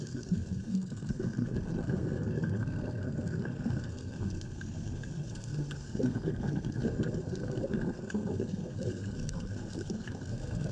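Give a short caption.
Scuba diving heard through an underwater camera: a continuous low gurgling rush of a diver's regulator and exhaled bubbles, surging unevenly.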